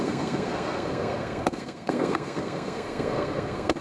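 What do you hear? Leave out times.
200-shot barrage firework cake firing.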